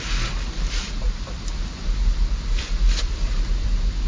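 Sticks being gathered from a woodpile over fallen leaves: a few brief rustling scrapes, about three in four seconds, over a steady low rumble.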